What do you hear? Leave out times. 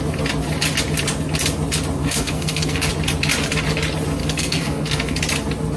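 Frequent light clicks and knocks from handling a plastic food container of ground-meat filling on a kitchen counter, over a steady low hum.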